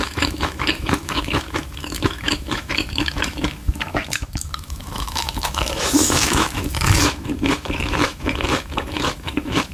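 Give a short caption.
Close-miked crunching and chewing of a crispy deep-fried Monte Cristo sandwich: a dense run of irregular crackles and mouth sounds.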